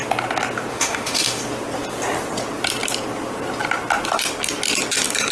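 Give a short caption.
Umbrella cockatoo chewing and prying at hard plastic toy pieces with its beak.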